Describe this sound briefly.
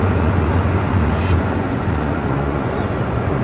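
Steady outdoor background rumble.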